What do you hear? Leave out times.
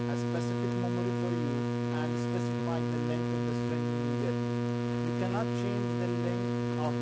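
Steady electrical mains hum with a buzzy stack of overtones, the kind a ground loop or electrical pickup leaves in a recording. Faint brief pitched sounds come and go over it.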